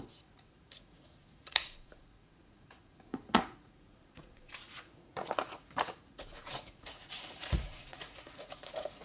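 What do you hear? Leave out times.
Hands working with a paper-wrapped parcel, jute twine and a paper shipping label.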